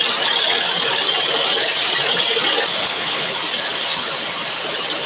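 Auto-start dust extractor running on after the scroll saw has stopped: a steady rushing hiss with a high whine, which eases off slightly about three seconds in.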